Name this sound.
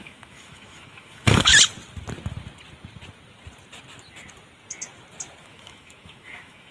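handling noise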